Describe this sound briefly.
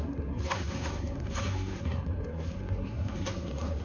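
Parcel packing: bubble wrap and plastic film crinkling and rustling as a box is wrapped, with occasional sharp clicks and knocks, over a steady low room hum.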